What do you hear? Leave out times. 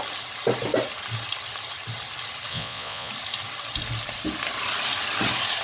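Diced squash, ham and tomato-paste sofrito sizzling in an enamelled pot while being stirred with a silicone spatula.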